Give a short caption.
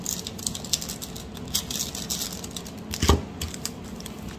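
Thin clear plastic bags crinkling and rustling as small bars are slipped into them one by one, with a few soft knocks on the counter.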